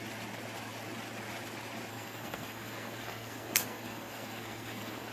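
Steady rushing and trickling of a small mountain stream over rocks, with one sharp knock about three and a half seconds in.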